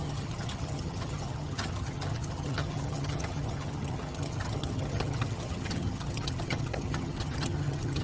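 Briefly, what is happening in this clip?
Steady rain falling, with many small drop ticks over an even hiss and a low steady rumble underneath.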